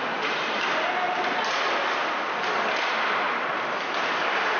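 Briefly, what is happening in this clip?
Ice hockey game noise in an arena: a steady rush of skates and crowd, with many sharp clacks and thuds of sticks and puck on the ice and boards.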